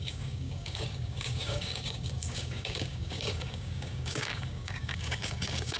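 Fan-folded craft paper rustling and crinkling as it is handled, with scattered light crackles and one sharper tick about four seconds in.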